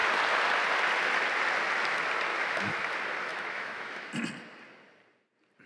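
Large crowd applauding, loud at first, then thinning out and dying away about four and a half seconds in.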